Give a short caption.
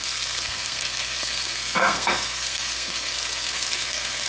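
Veal, onions and freshly added chopped tomatoes sizzling in hot oil in a pan, a steady frying hiss. A few light clicks and knocks come through it.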